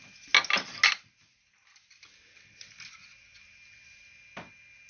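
Plastic SD-card adapter and its ribbon cable being handled and pushed into a 3D printer's card slot. A quick cluster of loud clicks and scrapes comes about half a second in, then faint rustling and one sharp click near the end.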